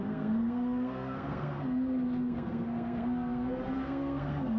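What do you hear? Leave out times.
Race-prepared Peugeot 106 engine at high revs, heard from inside the cabin. The engine note climbs and drops again and again as the car accelerates, lifts off and changes gear between the slalom gates.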